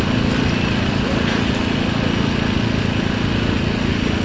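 Off-road competition truck's engine running steadily at low revs as the truck crawls over rocks, with an even drone and no revving.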